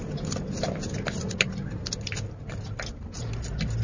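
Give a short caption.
Peeled garlic cloves and shallots being dropped by hand into a plastic blender jar: a scattered run of small clicks and taps over a low steady hum.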